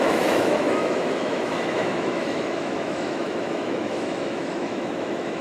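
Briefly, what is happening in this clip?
New York City subway train, an R46, running out of the station alongside the platform.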